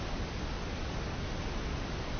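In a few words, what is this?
pink noise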